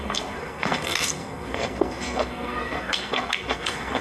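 Close-miked bite into a crisp cucumber about a second in, then chewing with wet mouth clicks and smacks.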